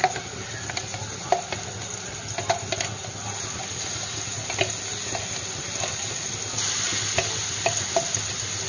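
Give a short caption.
Red chili spice paste sizzling in hot oil in a wok as it is sautéed and stirred with a silicone spatula, with scattered light taps.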